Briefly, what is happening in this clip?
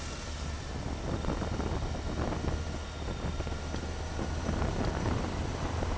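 Motorcycle on the move, its engine running under heavy wind noise on the microphone.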